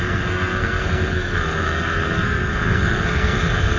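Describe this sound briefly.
Yamaha MT-15's single-cylinder engine running under way.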